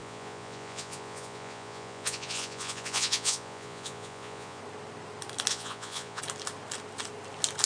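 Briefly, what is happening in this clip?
Crinkly plastic wrapper of a Magic: The Gathering Portal Three Kingdoms booster pack being handled, in scattered clusters of small crackles with a few single sharp snaps, over a faint steady hum.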